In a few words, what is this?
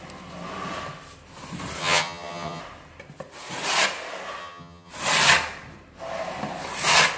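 filling knife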